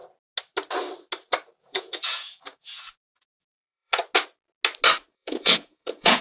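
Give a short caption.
Magnetic balls clicking as strips and blocks of them snap onto a slab of balls. A few light clicks come first.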